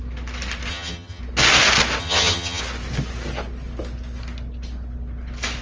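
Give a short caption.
Clear rhinestone transfer tape being peeled off a freshly heat-pressed shirt and handled.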